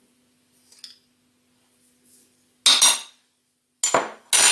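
A metal spoon and a small glass salt jar clinking against dishes and the counter: a faint tap, then three sharp clinks in the second half, the last ringing briefly.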